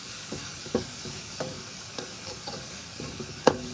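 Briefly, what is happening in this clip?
Metal spatula scraping and clanking against a metal wok while chicken and chives stir-fry, over a steady sizzle; each strike rings briefly.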